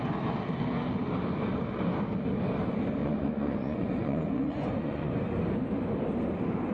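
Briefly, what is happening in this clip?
Loud, steady jet engine noise from a formation of T-50B jets flying an aerobatic display overhead.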